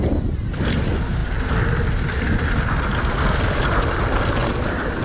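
Steady wind rush on the microphone mixed with tyre rumble on dirt and light rattle from a Santa Cruz V10 downhill mountain bike riding a jump line at speed.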